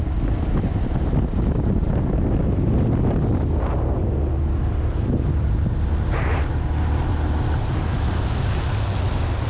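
Wind rushing over the microphone of a camera on a moving motorcycle, with the bike's engine running underneath as a steady low hum.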